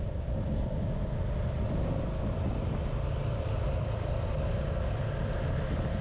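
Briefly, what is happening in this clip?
Motorcycle engine running at a steady cruising speed, with wind buffeting the microphone as it rides: a constant rumble and hum with no change in pace.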